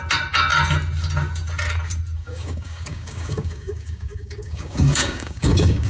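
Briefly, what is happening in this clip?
Socket wrench, extension and ratchet clinking against the exhaust flange nuts and pipe as they are fitted.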